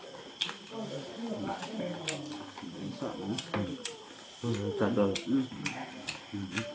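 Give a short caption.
Men's voices talking and murmuring in low tones, with the small smacks and clicks of people eating with their hands. A faint thin high tone runs steadily underneath.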